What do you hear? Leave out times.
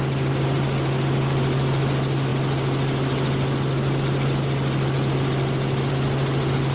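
Helicopter in flight, its engine and rotors heard from inside the cabin as a loud, steady drone with a strong low hum.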